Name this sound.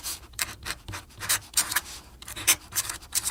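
marker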